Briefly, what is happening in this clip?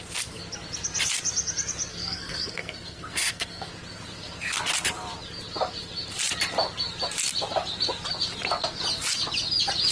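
Sharp crisp clicks, one after another at uneven intervals, from a hand-held curved blade slicing through raw kohlrabi and potato. Behind them runs continuous high-pitched chirping of birds.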